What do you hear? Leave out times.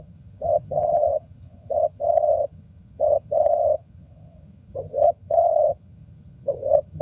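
Spotted dove cooing: a few faint coos early.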